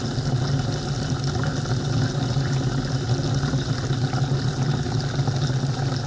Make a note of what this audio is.
Flush refill from different place compared to the other one from my collection. Korg CM300 Mic and H6 recorder.